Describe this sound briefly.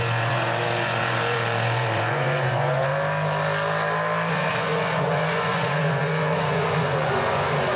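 Lifted Chevy Silverado mega truck's engine revving hard as it drives through a mud pit.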